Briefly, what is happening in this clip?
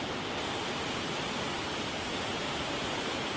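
Fast, muddy river rushing over a stony bed in rapids: a steady rush of white water.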